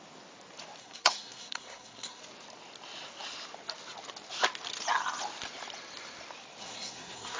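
Footsteps of a person and a large dog's paws on a forest dirt path, with scattered sharp clicks and knocks, the loudest about a second in, and short bouts of rustling.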